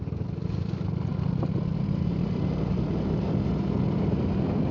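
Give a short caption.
Motor scooter engine running as the bike rides along.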